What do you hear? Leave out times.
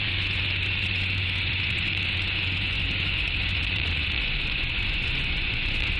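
Piper PA-38 Tomahawk's four-cylinder Lycoming engine and propeller heard from inside the cockpit, throttled back near idle through the landing and rollout. A steady loud hiss of airflow and cabin noise lies over it, and the engine's pitch shifts a couple of times.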